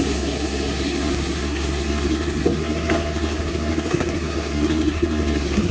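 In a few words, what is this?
excavator engine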